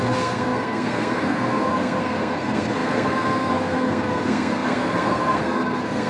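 Air rowing machine's fan flywheel whirring steadily with a humming tone, its pitch lifting slightly with each stroke about every second and a half.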